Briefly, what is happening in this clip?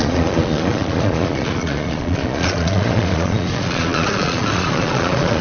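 Double-stack intermodal container cars of a CSX freight train rolling past at low speed, their wheels rumbling on the rails with scattered clicks and knocks.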